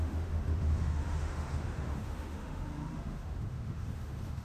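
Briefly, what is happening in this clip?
Street traffic: a steady low engine rumble.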